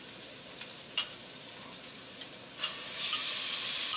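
Oil sizzling in a frying pan of garlic and onions as chicken breast pieces are put in. The sizzle gets louder about three seconds in, with a few light clicks of a utensil against the pan or bowl.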